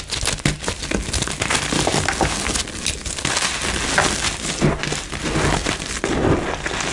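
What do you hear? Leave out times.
Hands crumbling and squeezing gritty gym chalk.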